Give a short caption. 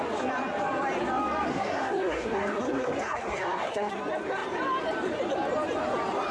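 Many voices of a tightly packed crowd talking over one another at close range, a dense, steady babble.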